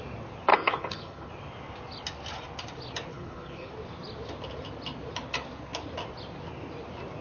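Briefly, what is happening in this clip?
Metal clinks and clanks from Equipment Defender trimmer rack brackets and a steel support bar as they are handled and loosened.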